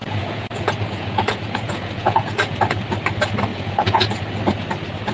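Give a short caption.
A spoon clinking and scraping against a stainless steel bowl in quick, irregular taps while crumbly chhena is stirred with spices and flour, over a low steady hum.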